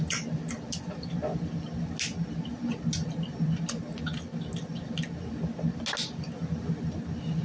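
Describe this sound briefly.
Snow crab shells being snapped and picked apart by hand while the eater chews, heard as irregular sharp clicks and cracks, about a dozen, over a faint low hum.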